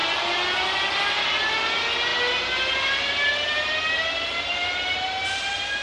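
Siemens Charger locomotive's AC traction motors and inverters whining as the train pulls away, several tones rising steadily in pitch together as it gathers speed, over a low rolling rumble.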